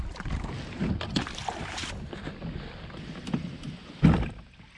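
Strong wind rumbling on the microphone, with short knocks and slaps of choppy water against a kayak. One loud thump comes about three and a half seconds in, and it is quieter after that.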